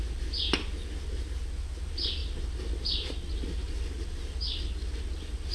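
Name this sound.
bird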